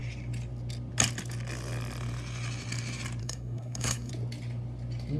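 Handling noises: a sharp click about a second in, then a stretch of rustling and another click a few seconds later, over a steady low hum.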